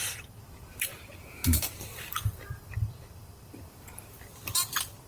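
A person eating: chewing, with short noisy mouth sounds and a few sharp clicks.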